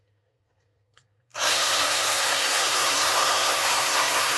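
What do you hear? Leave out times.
A few faint clicks.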